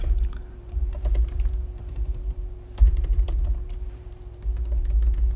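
Typing on a computer keyboard: quick runs of keystroke clicks with brief pauses between them.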